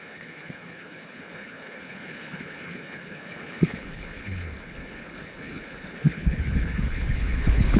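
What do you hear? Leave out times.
River rapids rushing steadily past a kayak.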